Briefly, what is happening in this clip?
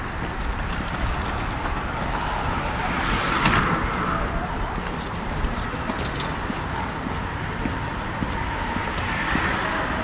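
Outdoor city street ambience.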